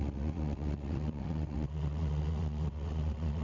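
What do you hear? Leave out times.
Cessna 172 Skyhawk's piston engine and propeller droning steadily in cruise, heard inside the cabin.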